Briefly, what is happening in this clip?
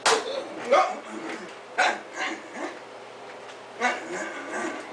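A man's voice making short, wordless vocal bursts, about eight loud yelps and exclamations in quick succession, over a steady low hum.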